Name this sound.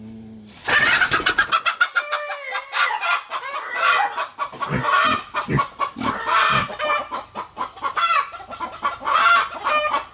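knife, chicken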